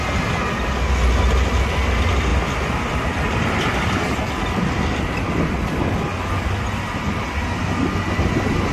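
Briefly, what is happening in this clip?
Bulldozer working: its diesel engine rumbling steadily under load while the steel crawler tracks clank and squeal as it pushes dirt.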